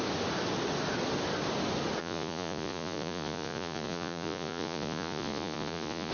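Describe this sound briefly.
Waterfall pouring over rock ledges into a rocky pool: a steady rush of falling water.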